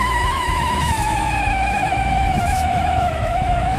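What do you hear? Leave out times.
Whine of a 12-volt Kawasaki ride-on quad's electric motor and gearbox under drive, one steady high tone that slowly drops in pitch as the quad climbs a grassy hill.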